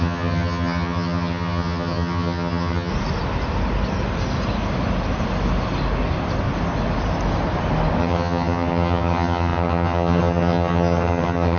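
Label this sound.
road traffic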